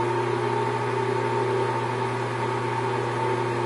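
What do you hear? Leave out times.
Small metal lathe running steadily, a constant motor hum with several held tones, while it spins a brass rifle case whose neck is being shaved by a hand-held neck turner.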